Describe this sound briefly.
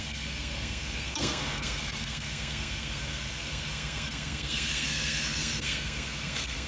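Multi-spindle aluminium drilling and tapping machine running.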